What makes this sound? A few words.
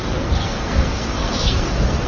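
birds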